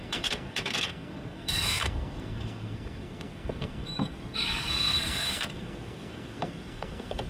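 Yellow DeWalt cordless drill/driver running in two short bursts, briefly about 1.5 s in and for about a second around 4.5 s in, backing out the screws that hold a chartplotter in a boat's helm panel. A few sharp clicks come just before the first burst.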